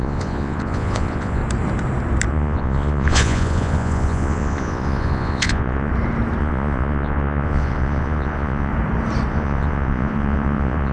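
Steady low outdoor rumble with three sharp clicks in the first half from handling a spinning rod and reel.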